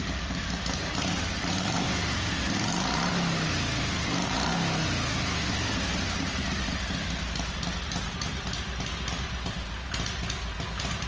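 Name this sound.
motorcycle engine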